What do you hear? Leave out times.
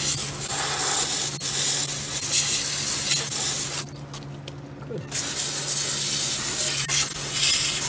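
Garden hose pistol nozzle shooting a hard jet of water into a car's wheel well and onto the front suspension, a loud steady hissing spray.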